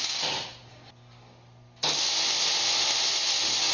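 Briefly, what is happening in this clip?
Wire-feed (MIG) welder laying short stitch welds on the sheet-metal seams of a firewall.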